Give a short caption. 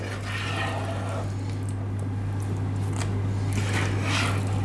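A plastic cooking spoon scooping saucy goulash from a frying pan into a ceramic baking dish: soft wet squelches and scrapes.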